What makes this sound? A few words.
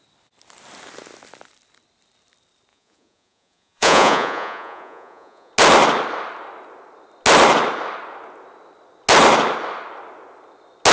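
pistol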